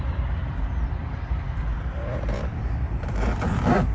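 Cummins X15 605 diesel idling steadily in a Peterbilt 389, a low even rumble heard from inside the cab.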